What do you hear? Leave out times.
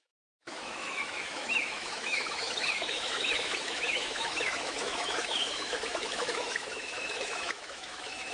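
Water trickling steadily, with birds chirping and calling over it in short repeated notes.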